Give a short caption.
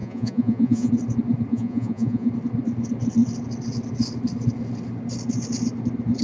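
X-Acto hobby knife blade drawn through foamcore board to cut an inside bevel: quiet scratchy strokes in short runs, with a couple of light clicks, over a steady low hum.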